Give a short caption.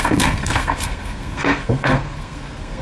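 Crisp, flaky laminated Danish pastry crackling and crunching as a knife cuts through it and it is pulled apart by hand.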